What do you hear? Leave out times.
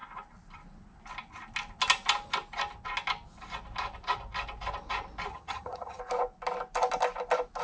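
Steel clamping hardware (toe clamps, studs, nuts and riser blocks) clinking and clicking as it is handled and fitted into the T-slots of a milling machine table. Scattered sharp metal clicks.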